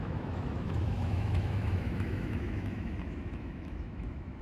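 A vehicle passing unseen: a rumble with hiss that swells about one and a half seconds in, then fades away.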